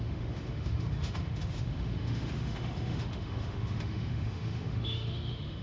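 Steady low rumble of road traffic, with light clicks and clinks of ice being scooped into plastic cups and a short high-pitched tone about five seconds in.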